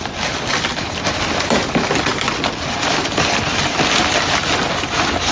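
Paper wrapping crinkling and rustling as it is peeled off a plastic plant pot by hand, with a sharp click about one and a half seconds in.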